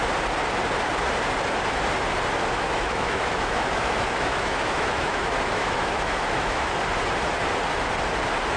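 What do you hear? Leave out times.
Steady hiss-like noise, even and unbroken, with no speech or other distinct events.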